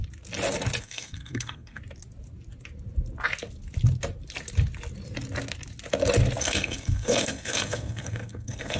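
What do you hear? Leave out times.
Soaked, mushy bar soap being squeezed and crumbled in wet hands, giving runs of wet crackling and crunching.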